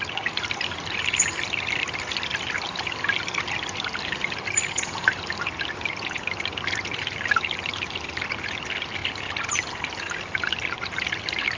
Marknesse, Nederland - Soundscape of a hydrological laboratory.
Recording made at the hydrological laboratory
Background:
Water is very important for living organisms, but it can also pose a threat, such as the rise in sea level due to global warming.
For centuries now, there has been a special relationship between the Dutch and the water. The polders that have been reclaimed from the sea are world famous, but the storm surge barriers are at least as extraordinary. The Delta Works and Afsluitdijk, for instance, which the Dutch built to protect them from the water. They built Holland as we know it today with great knowledge and perseverance. As a result, Holland is internationally renowned as the world’s laboratory in terms of water management.
Trial garden
Testing was indispensable to obtain the required knowledge. The Waterloopkundig Laboratorium, a hydrological laboratory, was established in Noordoostpolder after WWII, in the pre-computer age.
Noordoostpolder, Flevoland, Nederland, 18 October 2021